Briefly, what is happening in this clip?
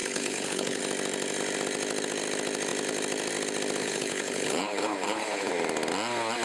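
Stihl 020 two-stroke chainsaw running at high revs.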